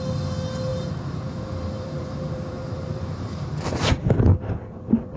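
Automatic car wash heard from inside the car: a steady rumble of machinery and spray with a faint constant hum. From about three and a half seconds in, soft-cloth brushes slap and thump against the car several times, loudest near the end.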